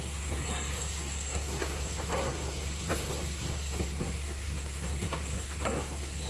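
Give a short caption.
Automatic three-nozzle perfume filling and capping machine running.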